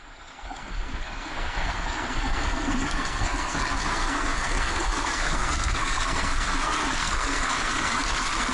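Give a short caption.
Small rocky forest stream running and trickling steadily.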